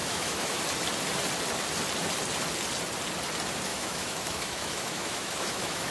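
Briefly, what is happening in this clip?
Steady rain: an even, unbroken hiss with no pauses or single loud events.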